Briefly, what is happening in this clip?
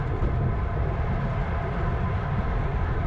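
Wind noise buffeting a racing bicycle's camera microphone at speed, over a steady hum from the moving bike.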